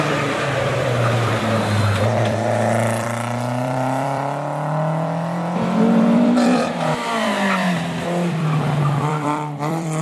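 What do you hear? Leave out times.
Historic rally car engines revving hard as the cars drive one after another along a tarmac stage. The engine pitch climbs and drops with each gear change and lift.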